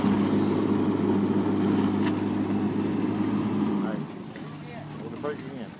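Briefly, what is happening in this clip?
Pickup truck engine running hard under load as it tows a car up out of the water on a tow line.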